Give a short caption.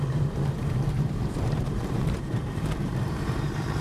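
A car driving on a gravel track, heard from inside the cabin: a steady low rumble of engine and tyres.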